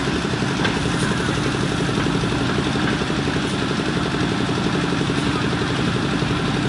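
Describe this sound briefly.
JCB 3DX backhoe loader's diesel engine running steadily under load as the backhoe arm digs soil.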